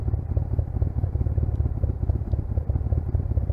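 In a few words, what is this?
motorcycle engine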